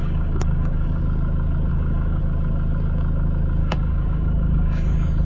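A motor vehicle's engine idling with a steady low hum. There is a sharp click right at the start and a lighter tick about three and a half seconds in.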